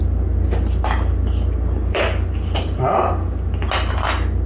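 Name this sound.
toy blocks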